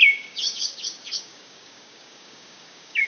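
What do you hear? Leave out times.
Grey-backed thrush singing.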